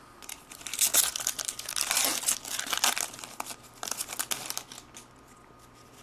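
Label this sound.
plastic wrapper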